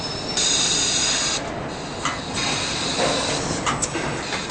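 Compressed air hissing from pneumatic assembly equipment for about a second, starting about half a second in, then scattered light clicks and knocks of parts being handled over a steady factory hum.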